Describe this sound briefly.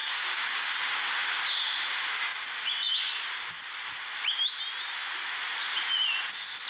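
Small birds chirping over a steady hiss of ambient noise.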